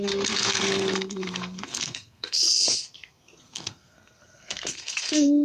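Toy train clattering along the track, a rapid run of clicks over a steady motor hum, stopping about one and a half seconds in. A short hiss and a few clicks follow, then near the end a child hums a few steady notes.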